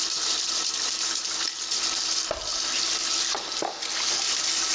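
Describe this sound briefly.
Kitchen tap running into a sink as the stainless steel twin gears of an Angel juicer are scrubbed with a brush under the stream.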